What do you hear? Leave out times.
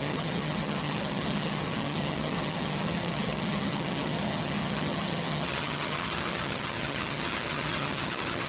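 Steady rush of water falling over a small waterfall on a creek.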